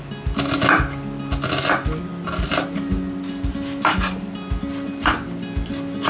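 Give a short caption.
A kitchen knife chopping onion and tomato on a wooden cutting board.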